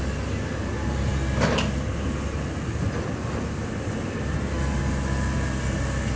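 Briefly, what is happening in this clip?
Komatsu PC195LC hydraulic excavator's diesel engine running steadily under load as the machine digs and swings to load a dump truck, with a few sharp knocks.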